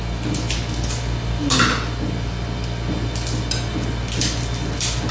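Tableware clinking and knocking: a scatter of sharp clicks, the loudest about two seconds in, over a steady low hum.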